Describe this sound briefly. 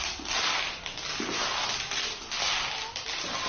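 Leather Kolhapuri chappals creaking at every step.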